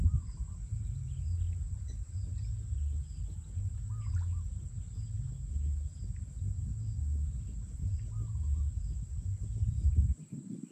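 Outdoor wetland ambience: a low rumbling noise, like wind on the microphone, that cuts off suddenly near the end, with faint, repeated short bird chirps and a steady high insect drone.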